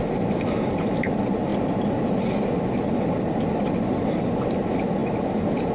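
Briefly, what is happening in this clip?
Steady low rumble of a car idling, heard inside the cabin.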